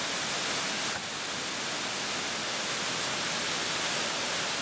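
Rocky mountain river rushing through rapids: a steady, loud rush of water over stones.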